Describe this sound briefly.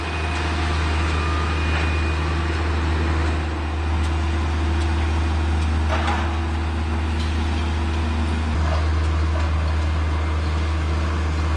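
Heavy earthmoving machine's diesel engine running steadily.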